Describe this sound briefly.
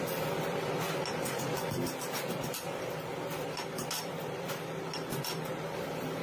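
Workshop machine running with a steady hum while metal parts are worked, giving many short clicks and taps.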